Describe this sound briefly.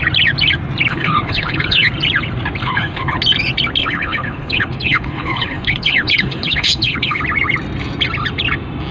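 Budgerigars chirping and chattering, a steady stream of quick, high chirps.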